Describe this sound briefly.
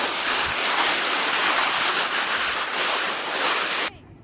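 Loud, steady rushing hiss of sliding fast down a snow slope, snow hissing under the board and wind on the microphone.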